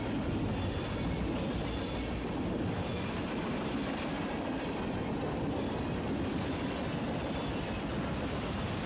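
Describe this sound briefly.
Freight cars of a long train (covered hoppers, tank cars and an autorack) rolling past close by: a steady rumble of steel wheels on rail, with repeated clicks as the wheels cross rail joints.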